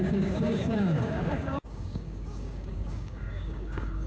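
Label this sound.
cricket bat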